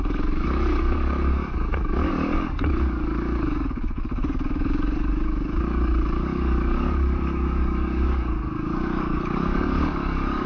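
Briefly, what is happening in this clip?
Honda CRF450R's single-cylinder four-stroke engine running under way on a dirt trail, the revs rising and falling as the throttle opens and closes.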